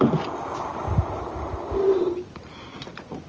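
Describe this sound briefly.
A man breathing out long and heavy after downing a vodka shot.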